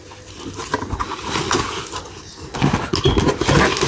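Cardboard shipping box being opened by hand: scattered soft scrapes and taps as the flaps are pulled open, busier in the last second or so.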